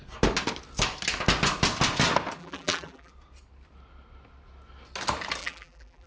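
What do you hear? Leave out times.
LED backlight strips and thin metal and plastic parts of a flatscreen TV being pried off and handled by hand: irregular bursts of rapid clicks, clatter and rattling separated by short pauses. A low steady hum runs underneath.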